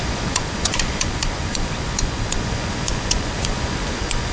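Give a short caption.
Paper pages of a small hand-made flipbook snapping off the thumb one by one as it is flipped.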